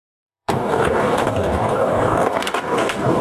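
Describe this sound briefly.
Skateboard wheels rolling on concrete: a steady rumble, broken by scattered clicks and knocks from the board.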